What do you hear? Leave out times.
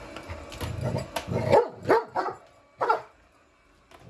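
A dog barking at a robot vacuum.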